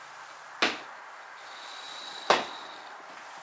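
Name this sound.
thud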